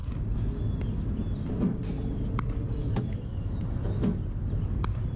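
Pickleball drill with a Spinshot ball machine: a string of sharp pocks as the machine launches plastic balls and the paddle volleys them back, about one to two a second, over a steady low rumble.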